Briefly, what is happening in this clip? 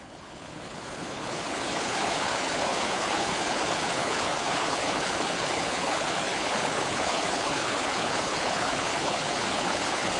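Mountain waterfall: falling water rushing in a dense, even stream of noise.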